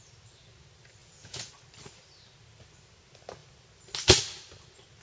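A few footsteps in dry leaf litter, then about three-quarters of the way in a single sharp pop that dies away over about half a second: a homemade airsoft landmine set off underfoot, its alcohol vapour lit by a grill-igniter spark and blowing out baking soda.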